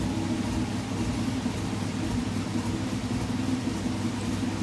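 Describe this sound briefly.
Potter's wheel motor running steadily with a low, even hum while the wheel head spins.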